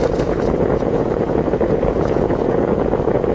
Poznan, Mateckiego street, kitchen - boiling eggs
boiling eggs in a small pot, drops of water trapped under the pot sizzling as they turn into vapor as well as rumble of boiling water as if a horde of horses were racing in the distance.
27 November 2012, 08:01